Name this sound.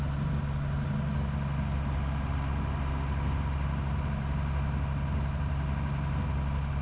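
vehicle engine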